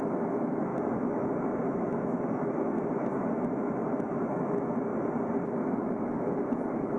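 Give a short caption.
Steady in-flight cabin drone of an Airbus A330 airliner: engine and airflow noise heard from a passenger seat, an even rush with a steady low hum under it.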